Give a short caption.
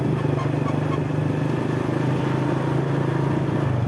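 Motorcycle engine running steadily at riding speed.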